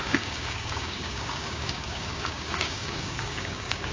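Peanuts deep-frying in a wok of hot oil: a steady sizzle of hard-bubbling oil with scattered crackles and pops, one sharper pop near the start. The batch has just gone in, so the oil is boiling up strongly around the nuts.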